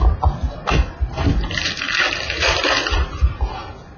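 Handling and tearing open a trading-card pack: crinkling and crackling of the pack wrapper, with a sharp click about a second in.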